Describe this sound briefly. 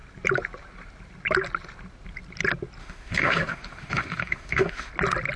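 Shallow seawater sloshing and splashing against a camera held at the water surface, with irregular sharp slaps and knocks.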